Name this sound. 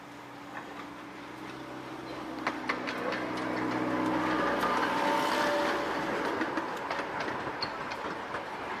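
miniature train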